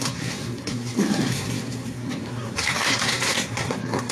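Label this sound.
plastic wrapper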